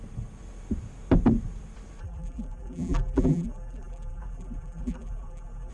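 Several dull knocks and bumps, loudest in two clusters about a second and a half and two and a half seconds in, over a steady background hum.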